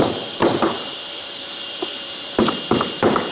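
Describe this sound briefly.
Claw hammer tapping metal corner protectors onto hardcover folder covers on a table.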